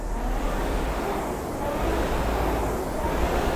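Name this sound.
rowing machine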